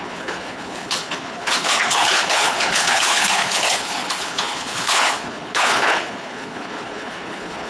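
Clear rigid plastic packaging crinkling and crackling as it is squeezed and handled close up: a dense run of sharp crackles, then two short louder bursts.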